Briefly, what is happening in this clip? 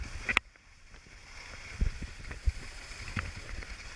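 Skis running fast over soft, wet spring snow: a steady hiss and scrape broken by many short knocks and chatters, with low wind buffeting on the microphone.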